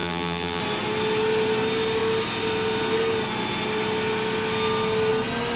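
Fendt 942 tractor running steadily, heard from inside the cab while it pulls a planter across the field: an even engine hum with a steady whine that wavers slightly in pitch.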